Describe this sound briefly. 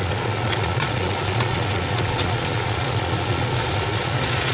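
Beef sizzling steadily in a cast-iron frying pan.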